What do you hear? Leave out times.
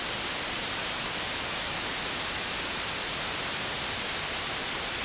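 Loud, steady static hiss like white noise, brightest in the treble, with nothing else heard over it.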